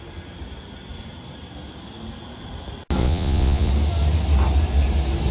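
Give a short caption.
Bombardier M5000 Metrolink trams on street track. One draws into a stop with a faint high whine over the running noise.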